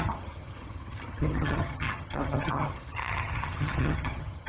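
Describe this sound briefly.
Irregular knocks and clunks of hand work around a steel floor jack, its handle being moved and metal parts handled, about a dozen short hits at uneven spacing.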